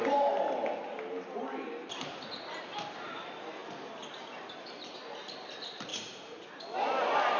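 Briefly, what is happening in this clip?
Basketball bouncing on a hardwood gym floor during live play, with the voices of a crowd echoing in a large hall.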